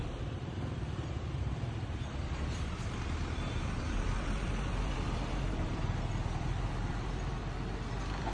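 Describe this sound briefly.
Heavy road traffic.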